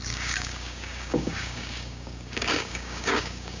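A handful of short, sharp crunches spaced a second or so apart: crisp cereal flakes being crunched, the noise that wakes the sleepers. Under them a faint steady hum.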